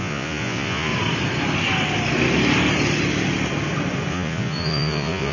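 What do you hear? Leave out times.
Steady road traffic of cars and motorbikes passing close by, engine pitches sliding up and down as vehicles go past.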